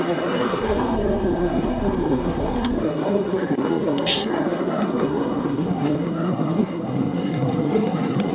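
Police siren wailing in slow rising and falling sweeps, heard muffled from inside a pursuing patrol car over steady road and engine noise at highway speed. A short click sounds about two and a half seconds in.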